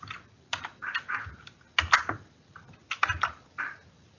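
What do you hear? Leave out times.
Computer keyboard typing.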